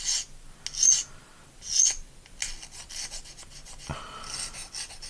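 Round metal file scraping across a plastic model-kit part in several short strokes, then a longer scrape near the end, cleaning sprue burrs off the part.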